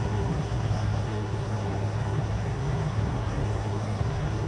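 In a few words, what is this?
truck engine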